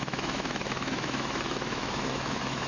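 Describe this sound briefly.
Helicopter running on its pad with the main rotor turning: a loud, steady drone of rotor and engine with a low hum underneath, holding even with no change.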